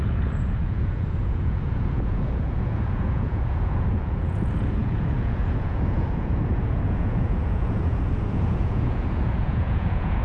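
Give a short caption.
Steady road noise of a car driving: a low, even rumble of tyres and engine that holds level throughout, with no sudden events.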